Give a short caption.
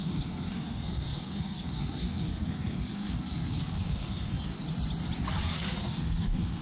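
A steady chorus of insects shrilling in two high, unbroken bands, over a fluctuating low rumble of wind on the microphone.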